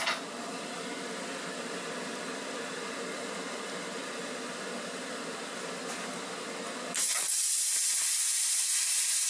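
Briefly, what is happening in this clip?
Eastwood Versa Cut 60 plasma cutter slowly cutting through 1 inch square steel bar stock, beyond its rated 7/8 inch. A few clicks and a steady hum come first.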